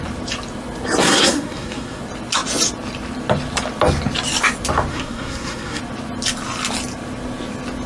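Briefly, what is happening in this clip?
Close-miked eating of a spoonful of sticky rice with kimchi stew, pork and tofu.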